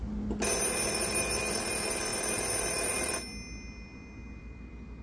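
The twin-bell ringer of a 1975 RFT Variant rotary telephone rings once during a ringer test. The ring starts under half a second in, lasts about three seconds, then stops, with the bells ringing on faintly for a moment.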